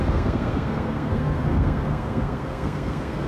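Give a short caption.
Deep, continuous rolling rumble of thunder, the sound of a storm.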